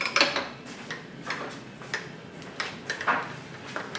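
Irregular light metallic clicks and taps from handling at a manual milling machine while it is being set up for the next drilling step.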